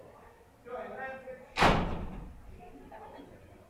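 A door slamming shut: one sudden loud bang a little under two seconds in, dying away over about half a second.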